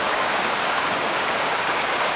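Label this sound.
stream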